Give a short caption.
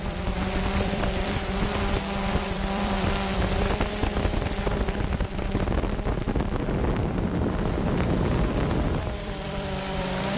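DJI Phantom 2 quadcopter's motors and propellers buzzing steadily, heard close up from the aircraft's own camera, with wind noise.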